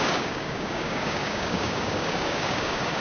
Valdivia, Chili - AMB LANCOYEN OCEAN WAVES ROCKS CLOSE 2 MS MKH MATRICED
This is a recording of a beach near to Loncoyén. Mics are pointed towards rocks, focused on waves splashes. I used Sennheiser MS microphones (MKH8050 MKH30) and a Sound Devices 633.